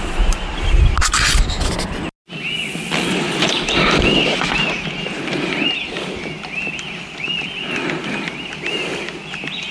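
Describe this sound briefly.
Birds chirping over and over in the background along a river.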